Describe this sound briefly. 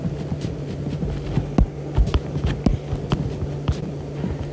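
Stylus tapping and clicking on a tablet's glass screen while sketching: irregular light taps.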